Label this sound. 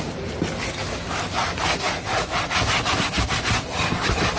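cloth wiping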